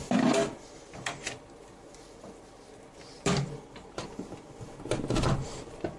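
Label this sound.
equipment handling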